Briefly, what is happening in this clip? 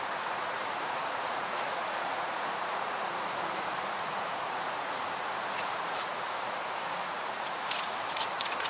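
Forest ambience: a steady hiss under repeated short, high bird chirps.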